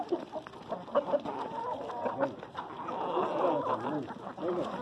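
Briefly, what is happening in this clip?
A large flock of hens clucking and calling over one another without a break, excited while they crowd in to be fed corn.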